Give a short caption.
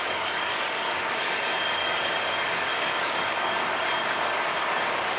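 Freight train's loaded pipe flatcars rolling past on the track: a steady rolling noise of steel wheels on rail, with a thin steady high tone running through it.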